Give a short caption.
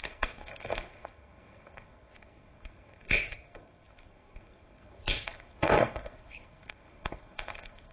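Small cutters snipping through the plastic of a model railway coach's D link coupling.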